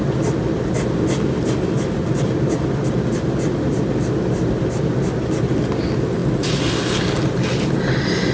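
Prismacolor colored pencil scratching on coloring-book paper in quick, even shading strokes, about three a second, with a couple of longer strokes near the end.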